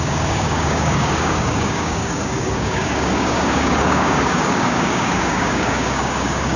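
Steady rush of wind and road noise while riding a bicycle along a road, with motor traffic humming low near the start and again in the last couple of seconds.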